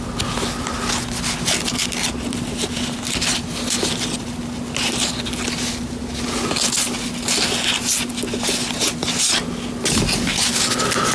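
Baseball trading cards flipped through by hand, cardstock sliding and flicking against the stack in soft, irregular clicks and rustles, over a faint steady low hum.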